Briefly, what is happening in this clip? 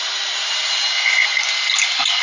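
Small electric heat gun blowing a steady hiss with a faint hum as it shrinks plastic shrink wrap onto a tumbler.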